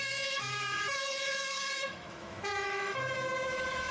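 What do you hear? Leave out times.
Fire engine's two-tone siren sounding as the truck pulls away, its note stepping back and forth between pitches.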